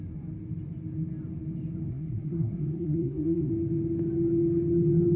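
Airbus A330-300 on its takeoff roll, heard from inside the cabin: engine rumble with a steady tone that slowly rises in pitch, growing steadily louder as the aircraft accelerates.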